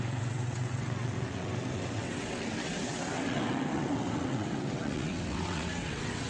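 Road traffic of motor scooters and motorcycles passing, with a steady engine hum that drops lower in pitch about halfway through.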